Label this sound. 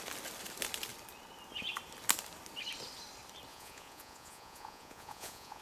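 leaf rustling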